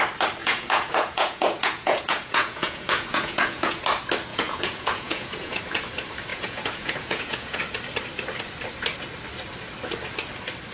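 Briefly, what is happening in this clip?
Hands patting a ball of masa dough back and forth between the palms to flatten it into a gordita.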